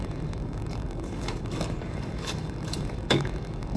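Two wooden spatulas tossing sliced pork in a nonstick wok: faint scrapes and soft taps, with one sharper knock a little before the end. A steady low hum runs underneath.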